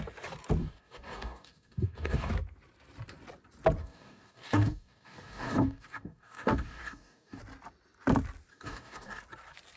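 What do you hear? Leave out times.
Rough-sawn wooden boards knocking and clattering as they are set down and laid side by side, with wood scraping on wood and sand between the knocks. The knocks come at irregular intervals.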